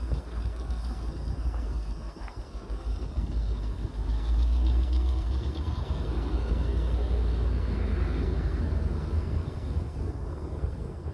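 Wind buffeting the microphone, a low rumble that grows louder about four seconds in and eases off near the end.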